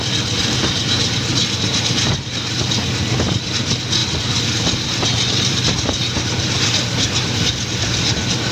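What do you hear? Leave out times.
Express passenger train running at speed, heard from an open carriage window: a steady rush of air and rumble of wheels on the track, with faint scattered clicks.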